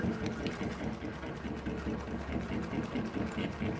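JUKI LU-1508NS industrial single-needle walking-foot lockstitch machine stitching steadily, needle and feed strokes in a fast even rhythm, as it sews webbing binding onto thick leather.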